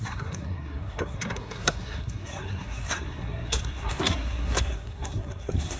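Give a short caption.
Ford XB Falcon ute's engine idling, a steady low rumble, with scattered light clicks and ticks over it.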